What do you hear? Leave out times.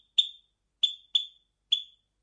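Sparrows chirping.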